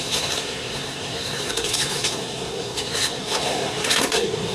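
Clear plastic sheeting being peeled off freshly cured epoxy-and-fibreglass joints on plywood panels. It crackles and rustles as it comes away, with a sharper crackle about four seconds in.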